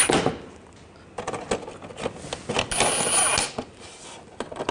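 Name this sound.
cordless driver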